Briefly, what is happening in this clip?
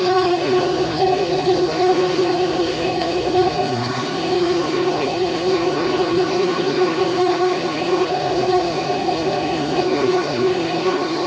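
Shop vacuum running steadily with a constant whine, its hose working over the coil springs of an old seat frame to pull out rotted burlap padding and dirt.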